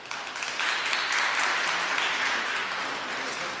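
Rink audience applauding as a skater finishes his program. The clapping swells sharply about a third of a second in, then holds steady.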